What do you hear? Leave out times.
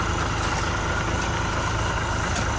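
Heavy diesel truck engine idling steadily.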